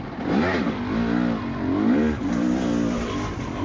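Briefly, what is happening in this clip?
Off-road vehicle engine running on a trail, its pitch repeatedly rising and falling as the throttle is worked, over a steady rumble.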